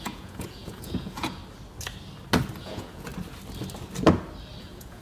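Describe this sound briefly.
Irregular plastic clicks and knocks as push-in retaining clips are worked loose from a Nissan Murano's plastic splash shield in the front wheel arch.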